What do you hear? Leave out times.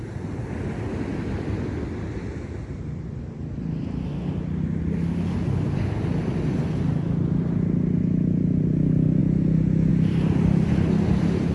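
Ocean surf breaking and washing up a beach in slow, repeated swells.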